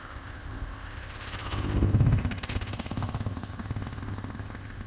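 An oncoming jeep's engine passing close by, growing louder to a peak about two seconds in with a fast pulsing beat, then fading, over the steady running of the motorcycle's own engine.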